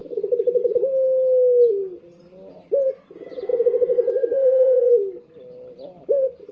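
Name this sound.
dove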